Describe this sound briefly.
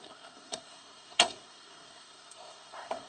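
Scattered small clicks and taps of hand wiring at a terminal block in an electrical control cabinet, as a wire is pushed in and handled.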